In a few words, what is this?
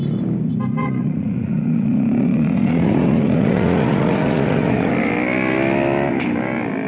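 motorcycle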